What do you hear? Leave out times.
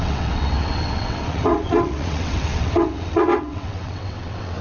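Classic diesel transit buses driving off one after another on a wet road: engines running and pulling away, with tyre hiss on wet pavement.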